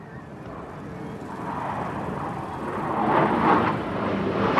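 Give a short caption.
Jet engine roar of the Black Eagles' KAI T-50B formation flying past.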